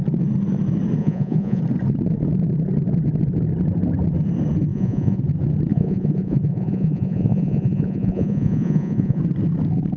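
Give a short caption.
Steady low underwater rumble picked up through a dive camera's waterproof housing.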